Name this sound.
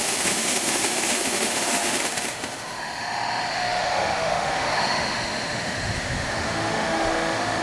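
colour sorter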